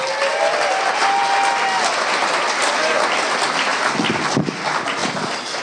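Audience applauding, dying down over the last couple of seconds.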